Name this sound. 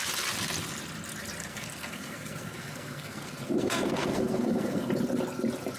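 pouring water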